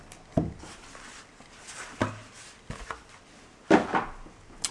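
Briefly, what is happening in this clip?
Wooden display case being handled on a wooden table: several short knocks and thumps spread through, with light rubbing between them, as the case is moved and lifted.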